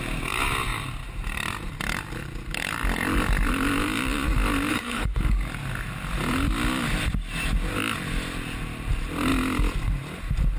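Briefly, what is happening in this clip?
Dirt bike engine being ridden hard, its revs rising and falling over and over, with wind rushing over the helmet-mounted camera and scattered sharp knocks.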